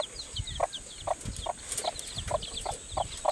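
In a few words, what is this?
chicken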